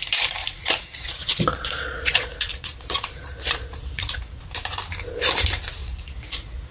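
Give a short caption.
A foil Pokémon trading card booster pack being crinkled and torn open.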